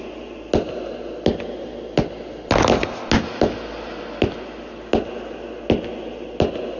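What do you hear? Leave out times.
Footsteps as sharp taps.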